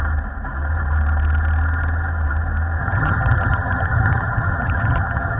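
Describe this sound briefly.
Royal Enfield Himalayan's 411 cc single-cylinder engine running as the motorcycle rides a rough dirt track, with occasional sharp knocks.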